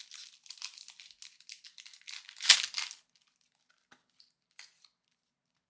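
Foil Pokémon booster pack wrapper crinkling as it is handled, with one loud tearing rip about two and a half seconds in as the pack is torn open. A few faint taps follow, then near silence.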